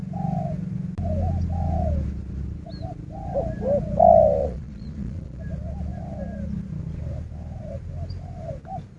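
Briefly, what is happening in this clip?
Spotted doves cooing: a steady run of repeated coo phrases.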